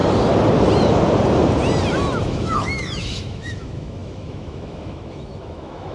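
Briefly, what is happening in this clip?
Dolphins whistling underwater.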